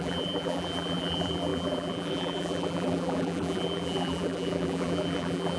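Keikyu 1500-series electric train moving slowly into the platform with a steady rumble. A thin high squeal comes and goes twice as it draws up.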